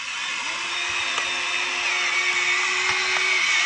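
Small electric gear motors of a toy excavator whining steadily as its arm and bucket move, with a second, lower motor tone coming in about half a second in.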